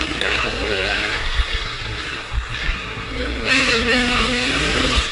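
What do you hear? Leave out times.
Off-road motorcycle engine revving up and down as the throttle is worked.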